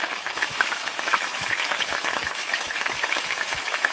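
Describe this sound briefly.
Hot oil sizzling and crackling in a wok over a gas flame.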